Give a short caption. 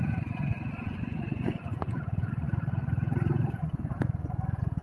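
Motorcycle engines running at low speed on a rough dirt track, with a few sharp knocks and rattles as the bike goes over stones.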